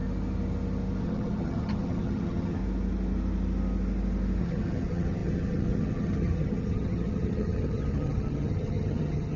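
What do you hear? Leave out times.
Steady low rumble of motor-vehicle traffic with a constant hum, and faint voices now and then.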